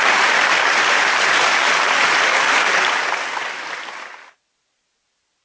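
Applause, rising at first and tapering off, then cutting off abruptly a little under four and a half seconds in.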